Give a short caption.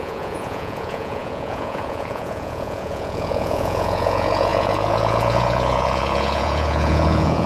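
Diesel pickup truck engine towing a trailer under hard acceleration.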